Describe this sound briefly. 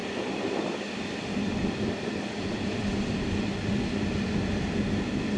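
Long empty iron-ore train rolling past: a continuous rumble and clatter of the empty wagons' wheels on the rails, over a steady hum.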